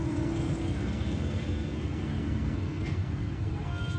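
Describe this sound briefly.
Steady low rumble of street background noise, with a few faint short tones above it.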